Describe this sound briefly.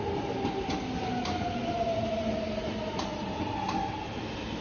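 Electric metro trains at a station: a train pulls out, its traction motors whining under the rumble of the wheels.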